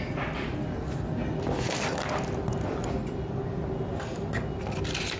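Packaging being handled for an unboxing: scattered clicks and short rustles, the loudest about one and a half seconds in and again near the middle, over a steady low hum.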